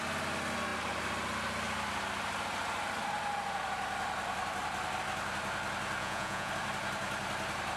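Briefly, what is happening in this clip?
Harley-Davidson Ultra Limited's V-twin engine with water-cooled heads, idling steadily just after starting.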